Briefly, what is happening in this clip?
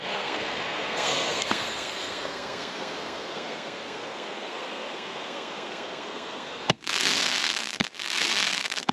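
A 200 g Fireworks Complex 'God's Angel' firework cake firing.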